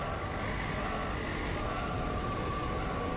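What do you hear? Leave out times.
Onboard sound of a BMW M car lapping a racetrack at speed: the engine note rises and falls as it accelerates and slows, over a constant rush of wind and tyre noise.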